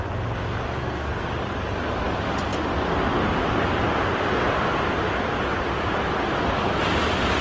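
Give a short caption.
Fast-flowing floodwater rushing and churning through a channel, heard as a steady water noise.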